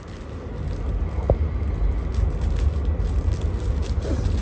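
Clear plastic packaging crinkling and rustling irregularly as it is handled, over a low rumble.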